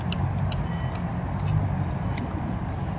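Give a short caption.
Puppies rooting and chewing among dry leaves and twigs, giving scattered small crackles, snaps and clicks over a steady low rumble.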